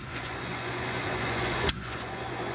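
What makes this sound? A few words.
power tool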